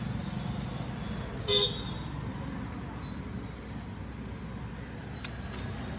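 Street traffic with a vehicle engine running steadily close by, and one short horn toot just under two seconds in.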